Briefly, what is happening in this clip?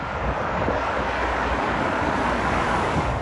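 A vehicle passing on the road.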